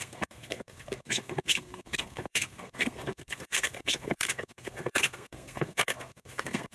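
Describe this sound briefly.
Squishy stress balls being set one by one into a wire-mesh drawer: irregular light knocks and rustles.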